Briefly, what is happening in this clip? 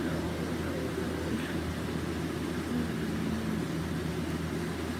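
Steady low rumble with a constant hum underneath, unchanging throughout.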